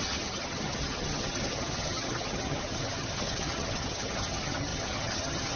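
Coconut milk simmering in a saucepan, a steady bubbling hiss as it cooks down to thicken into rundown sauce.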